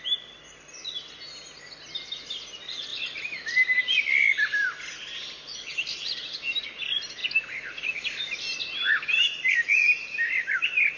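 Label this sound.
songbird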